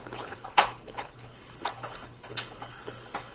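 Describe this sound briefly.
Scattered light clicks and knocks.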